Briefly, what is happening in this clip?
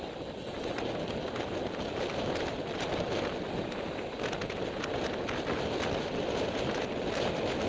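Wind rushing over the microphone of a camera on a moving road bike, mixed with tyre noise on tarmac, swelling and easing with speed.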